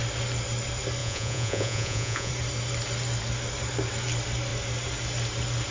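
Cold water running steadily from a sink tap, an even hiss of flowing water, to rinse a wig.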